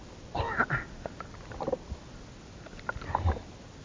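Lake water lapping and sloshing against a waterproof action camera at the water surface. It is faint, with a few brief wet splashes: one about a second in, one near two seconds and one a little past three seconds.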